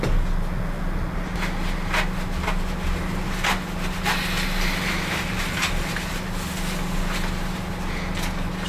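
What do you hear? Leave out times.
Necktie being handled and knotted against a shirt collar: soft fabric rustles and a few small clicks over a steady low electrical hum.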